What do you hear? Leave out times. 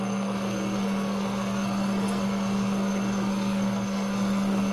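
Monarch Model K engine lathe running steadily while turning a 1018 mild steel bushing blank, a constant machine hum with cutting noise.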